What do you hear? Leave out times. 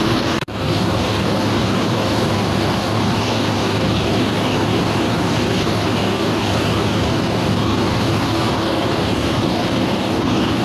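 Loud, steady ship engine-room machinery noise: a constant drone with a low hum.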